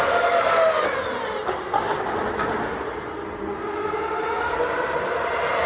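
Formula 1 cars' 2.4-litre V8 engines running at high revs on the approach to a corner. The engine note glides up and down and is loudest about half a second in and again near the end as cars pass.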